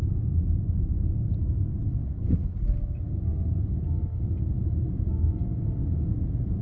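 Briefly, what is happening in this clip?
Car driving along a paved road, heard from inside the vehicle: a steady low rumble of engine and tyre noise.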